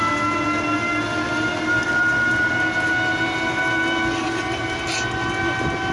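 Auto-rickshaw underway: its motor runs with a steady whine that slowly rises in pitch as it gathers speed, over a low rumble from the road, with a couple of faint rattles.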